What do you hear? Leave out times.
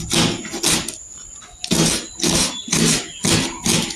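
Kitchen knife chopping chilies on a plastic cutting board.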